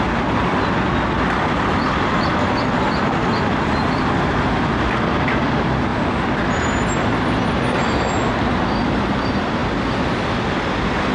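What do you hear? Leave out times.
Steady city road traffic noise, swelling as vehicles pass.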